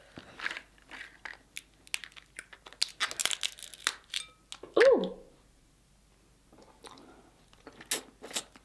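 Snow crab leg shells cracking and snapping as they are broken apart by hand, with crunching and wet eating sounds. A short falling hum from the eater's voice about halfway through is the loudest sound.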